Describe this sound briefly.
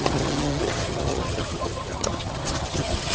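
Leaves and branches of coffee bushes rustling and brushing, with footsteps on dirt, as people push through the rows; several short crackling brushes.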